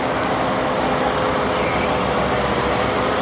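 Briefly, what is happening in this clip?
Matador (Shantui) ME210LC-1 crawler excavator's diesel engine working under load while the bucket digs in the trench and lifts a full load.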